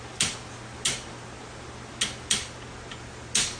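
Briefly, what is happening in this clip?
Torque wrench ratcheting on a crankcase bolt of a 1973 Honda CB750 engine.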